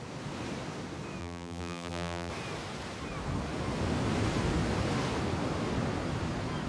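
Sea surf and wind, fading in and growing steadily louder, with a few faint short chirps in the first half.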